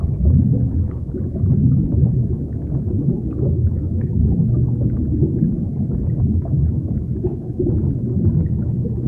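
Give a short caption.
Steady, muffled low rumble of flowing stream water heard through an underwater camera housing, with faint crackles.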